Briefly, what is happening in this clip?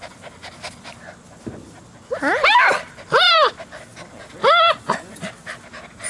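Puppies whining and yelping.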